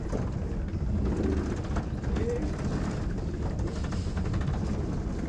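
Steady low rumble inside an airport jet bridge as passengers walk to board an airliner, with light footsteps and faint distant voices.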